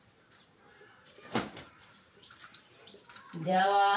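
A single sharp knock about a second in, then near the end a loud, drawn-out voice sound at a fairly steady pitch that breaks briefly and resumes.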